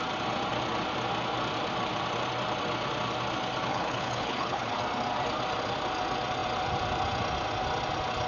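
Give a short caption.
Milling machine running on power feed, its cutter taking a light facing pass across the mating surface of a Harley-Davidson Ironhead Sportster cylinder head: a steady machine drone with cutting noise.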